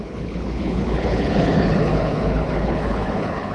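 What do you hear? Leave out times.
A vehicle passing by.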